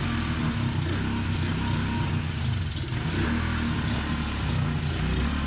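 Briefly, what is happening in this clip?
2016 Tao Tao 110cc pit bike's single-cylinder four-stroke engine running steadily just after a kick start, idling high and a little rough. The owner traces the high idle, which the idle screw does not bring down, to a leaking gasket drawing in air.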